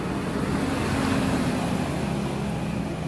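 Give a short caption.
Street traffic noise: a motor vehicle engine running steadily, with a constant hum under a wide noisy wash.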